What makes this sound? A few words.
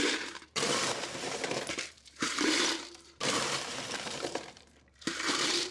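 ice cubes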